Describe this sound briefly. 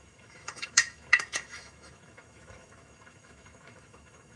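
A block of Grana Padano cheese rubbed back and forth on a stainless-steel box grater.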